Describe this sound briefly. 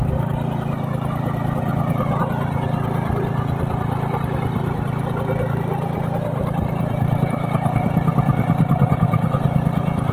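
Gasoline tamping rammer running, its small engine and the jumping foot pounding loose soil in a fast, steady rhythm.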